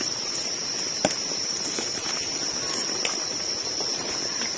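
Insects trilling steadily on one high note, with a couple of faint clicks from a knife and hands working in the soil.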